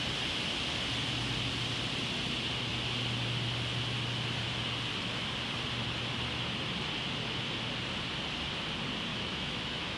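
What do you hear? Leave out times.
Steady hum and hiss of an empty concrete parking garage.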